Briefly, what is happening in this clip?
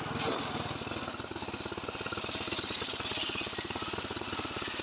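Homemade engine-driven circular sawmill (gergaji srekel) ripping a mahogany log into boards. The engine runs steadily while the high, hissing noise of the blade cutting the wood starts and stops several times as each cut is made, with two sharp knocks along the way.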